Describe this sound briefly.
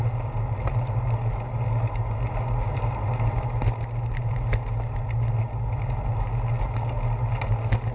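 Wind and riding vibration picked up by a handlebar-mounted GoPro Hero 4 on a moving bicycle: a loud, steady rumble broken by frequent small clicks and knocks from bumps in the pavement.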